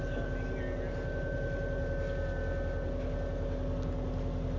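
Montana 5740 tractor's diesel engine running steadily, heard from inside the cab, with a thin high whine that fades out about three seconds in.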